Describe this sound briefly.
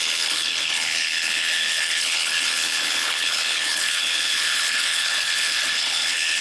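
Cordless electric dog clippers running steadily as the blade shaves the hair on a poodle's face.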